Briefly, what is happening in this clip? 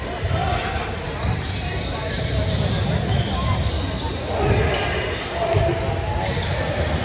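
Basketballs bouncing on a hardwood gym floor amid many voices talking, in a large echoing sports hall.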